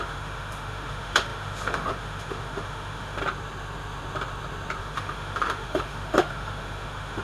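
Cylindrical 18650 lithium-ion cells clicking and clattering as they are handled and set into an opened plastic power-tool battery case: a handful of separate knocks, the loudest about six seconds in, over a steady low hum.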